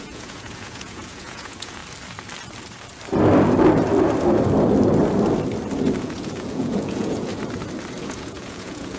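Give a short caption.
Steady rain with thunder.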